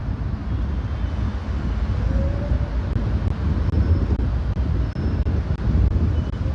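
Steady low rumble of wind buffeting the microphone mixed with distant road traffic.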